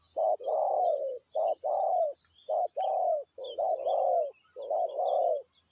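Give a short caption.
Spotted dove cooing.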